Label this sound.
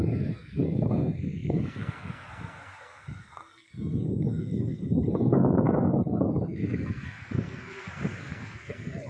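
sea waves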